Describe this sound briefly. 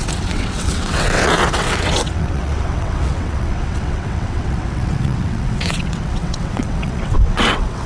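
Utility knife slicing through landscape weed fabric.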